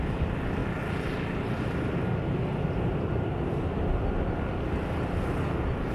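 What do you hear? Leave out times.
Boeing 737-800's CFM56-7B jet engines on final approach, a steady rushing drone.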